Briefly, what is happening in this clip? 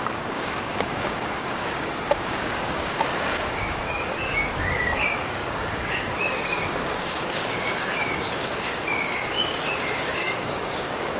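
Breath blown in repeated puffs into a dry-grass tinder bundle holding a glowing ember of char wood, coaxing it toward flame.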